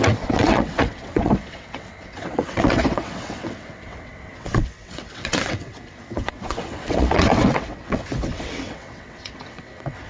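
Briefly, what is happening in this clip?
Irregular clicks, knocks and rustling of objects being handled at close range in a small room, coming in scattered clusters with short lulls between them.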